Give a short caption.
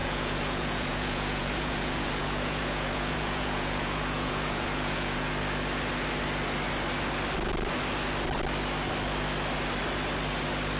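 Loud, steady hiss with a low electrical buzz: static on an analog FPV video link's audio channel.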